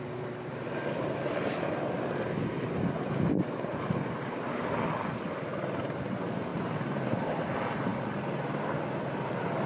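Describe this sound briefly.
Helicopter flying, a steady drone of rotor and engine.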